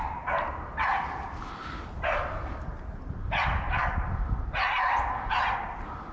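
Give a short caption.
Beagle barking on a rabbit's trail: about ten short barks in an irregular run, while it works the scent in a thicket.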